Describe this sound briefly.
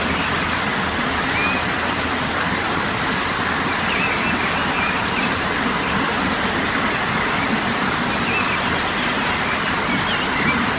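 Steady outdoor background noise with a few faint, brief bird chirps scattered through it; no bleating.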